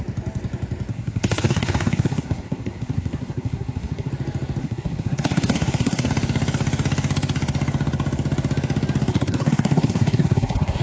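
A homemade chopper-style trike's small lawn-mower-type engine running with a rapid, even chug as it rides slowly by. It grows louder as the trike passes close, loudest shortly before the end.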